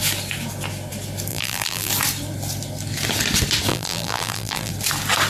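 Crinkling and scattered soft rustles and taps of a padded paper mailing envelope being handled while a strip of clear adhesive tape is pressed onto it.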